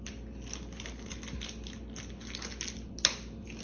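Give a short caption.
Close-up crinkling of plastic with scattered small clicks and taps as hands handle small parts.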